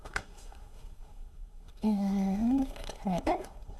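A woman humming: one held note for under a second that rises at its end, followed by a couple of short vocal sounds. Before it, a quiet snip of scissors cutting cardstock.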